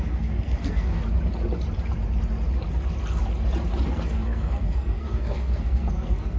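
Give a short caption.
Steady low rumble with faint lapping of calm lake water against shoreline rock.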